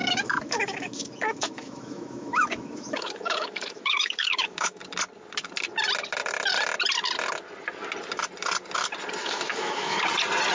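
Hand work with a tool and a rag on a Sprite's exposed A-series cylinder head: scattered clicks and knocks of metal on metal, with squeaks.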